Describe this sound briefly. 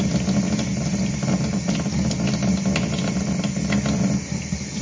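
Water running from a faucet into a utility sink. The stream's sound shifts in loudness and tone several times as hands move in and out of it while washing with a bar of soap.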